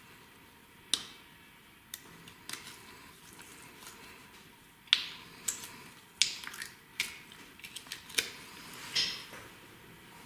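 Small jars of hybrid nail gel being handled and opened on a table: scattered light clicks and taps, with a quicker run of them between about five and nine seconds in.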